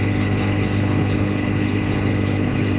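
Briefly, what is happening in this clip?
Daewoo DW1012 washing machine's drain pump running steadily, pumping water out of a drum that still holds water: an even, uniform hum with water flowing through.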